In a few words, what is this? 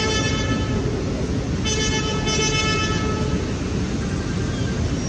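vehicle horn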